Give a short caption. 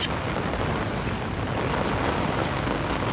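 Steady rain falling on a fishing umbrella overhead.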